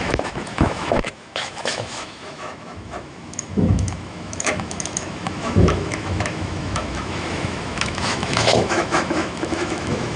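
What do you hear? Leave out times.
Handling noise from a handheld camera carried about a room.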